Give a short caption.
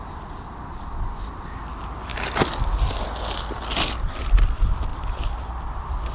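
Hands working loose soil and dry grass while planting a shrub: irregular rustling and scraping as the root ball is set in the hole and earth is pressed down around it, with a few louder rustles.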